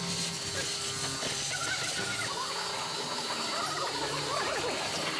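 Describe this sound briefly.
Hand ratchet clicking as bolts are worked on a bare 4x4 chassis frame, over a steady hiss.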